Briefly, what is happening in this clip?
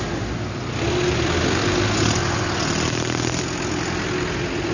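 Diesel engines of new Mahindra tractors running at low speed, their pitch rising and falling a little as they pull away.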